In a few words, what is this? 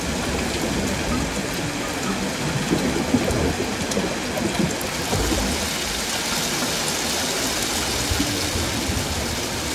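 rain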